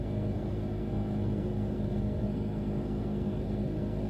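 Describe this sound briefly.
Steady cabin drone of an Airbus A330-200's Rolls-Royce Trent 700 turbofans climbing out after takeoff, heard through the fuselage. It is a constant low hum made of several steady tones, the strongest a low one.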